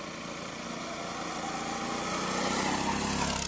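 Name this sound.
go-kart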